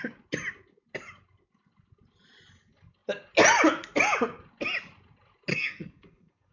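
A man coughing repeatedly: a run of short coughs, about nine in all, with a pause of about two seconds partway through.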